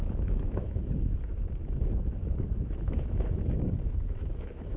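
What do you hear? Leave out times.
Mountain bike running fast down a rough dirt forest trail: a steady low rumble of tyres over dirt, leaves and roots, with wind buffeting the microphone.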